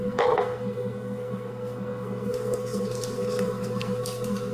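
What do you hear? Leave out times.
Hands drawing and unfolding a small folded paper slip.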